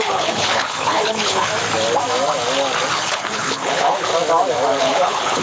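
Shallow river water splashing and churning as a shoal of fish moves at the surface, under indistinct voices talking, with a laugh near the end.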